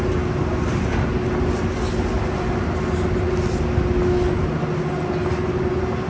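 Steady city rumble of passing vehicles and rail traffic, with a constant low hum throughout.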